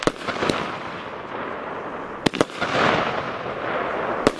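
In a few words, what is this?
firework battery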